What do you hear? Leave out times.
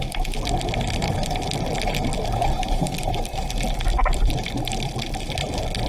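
Muffled underwater water noise, heard through an action camera's waterproof housing.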